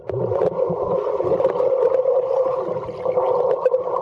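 Muffled underwater rush and gurgle of river water and bubbles, heard through a camera held just below the surface. The high end is cut away abruptly as it goes under, leaving a dense steady rush with scattered faint ticks.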